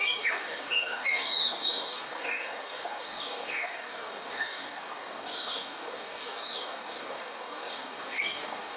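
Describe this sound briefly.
Birds calling over a faint steady hiss.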